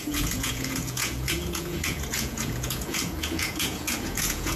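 Hand-turned pepper mill grinding peppercorns, a quick run of dry clicks at about five a second.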